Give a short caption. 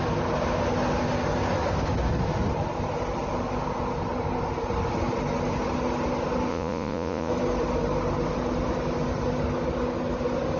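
LNER Class 91 25 kV electric locomotive 91131 pulling out, with the steady hum of its electrical equipment over low rumbling noise as it moves away.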